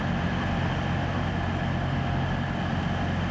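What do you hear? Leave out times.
Diesel multiple-unit trains running at a station.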